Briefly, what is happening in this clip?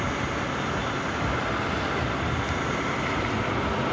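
Steady outdoor background noise with a heavy low rumble.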